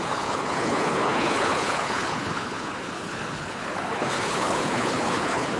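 Surf washing onto a beach, a steady rush of waves that swells and eases.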